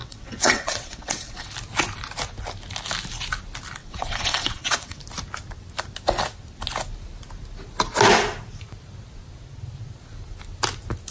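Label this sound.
slime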